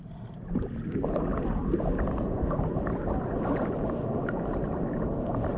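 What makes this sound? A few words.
water splashing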